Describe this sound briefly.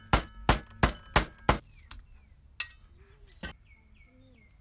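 Cleaver chopping raw pork into mince on a wooden chopping block.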